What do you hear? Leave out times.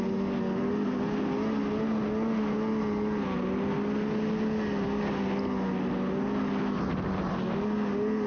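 Ski-Doo snowmobile engine running at a steady cruising pitch.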